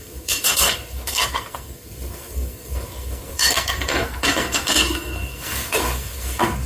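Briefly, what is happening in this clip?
Metal spoon clinking and tapping against a wok and other kitchen utensils as seasonings are spooned into the soup: about a dozen sharp clinks in irregular clusters, over a low steady hum.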